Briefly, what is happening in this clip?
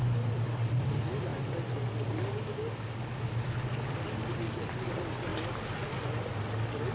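An off-road SUV's engine running at low revs, a steady low hum that swells and eases, with rushing noise from tyres and wind over it.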